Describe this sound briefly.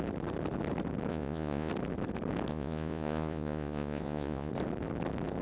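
Road bike rattling hard over rough cobblestones at about 30 km/h: a continuous loud clatter of the frame and wheels jolting on every stone.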